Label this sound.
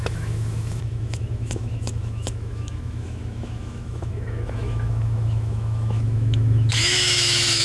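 drill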